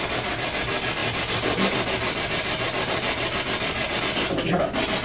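Spirit box static: a steady hiss of radio noise with a quick, even flutter as the device sweeps through stations.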